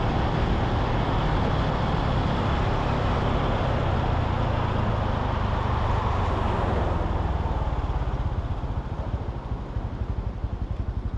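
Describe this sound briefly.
Honda Super Cub C125's single-cylinder engine running along with wind noise.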